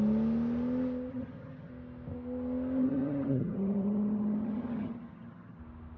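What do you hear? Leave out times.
Straight-piped BMW coupe's engine and exhaust accelerating away.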